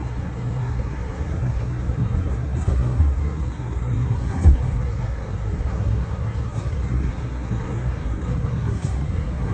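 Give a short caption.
2016 Chevy 2500HD pickup's engine idling steadily, a low rumble, with a few sharp clicks and knocks scattered through it.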